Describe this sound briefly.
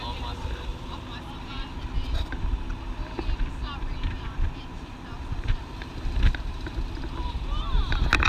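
Engine and road rumble of an open-sided passenger truck, heard from the benches in its open back, with wind noise.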